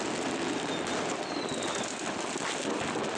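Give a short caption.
Dense, unbroken crackling and banging of many fireworks going off all over a city at once, blended into a steady rumble. Several whistling fireworks cut through it, each whistle falling in pitch.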